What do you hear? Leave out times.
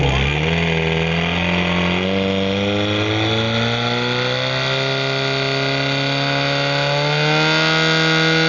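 Portable fire pump's engine revved up under load.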